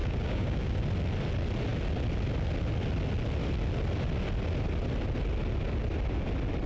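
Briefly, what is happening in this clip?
Porsche 944 at speed on a racetrack, heard from a camera mounted outside the driver's window: a loud, steady rush of wind buffeting the microphone over the engine and tyre noise, with no clear engine note standing out.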